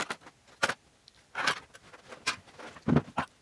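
Workbench handling noise: about six sharp clicks and knocks spread over a few seconds as a metal two-stroke cylinder and small hand tools are picked up, knocked and set down. A short scraping sound comes right at the end.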